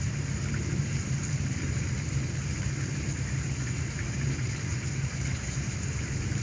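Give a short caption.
Steady background noise: an even hiss with a low hum underneath, unchanging, with no distinct events.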